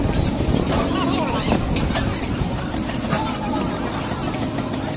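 Glass bottles and a metal spoon clinking against glass mugs of crushed ice as a blue lemon-soda drink is mixed and stirred, in irregular small clicks over busy street noise with background voices.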